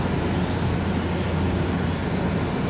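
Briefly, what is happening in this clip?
Series 383 electric train standing at the platform, giving off a steady low hum. Small birds chirp repeatedly over it in short rising calls.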